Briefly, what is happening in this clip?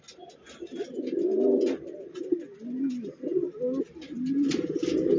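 Domestic pigeons cooing.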